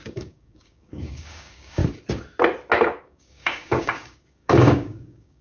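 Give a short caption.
Hand work on a hydraulic pump's control head.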